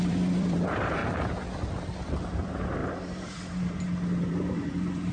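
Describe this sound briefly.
Old two-stroke outboard motor running steadily at a constant pitch, driving a small skiff, under wind noise on the microphone and water noise.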